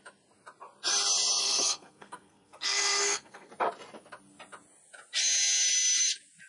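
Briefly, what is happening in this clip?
Cordless drill boring pilot holes into pine boards, running in six short bursts with a steady whine, with short pauses between them.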